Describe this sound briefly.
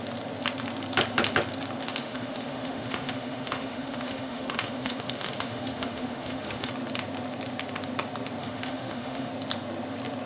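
Minced meat sizzling and crackling in a frying pan while it is stirred with a wooden spoon.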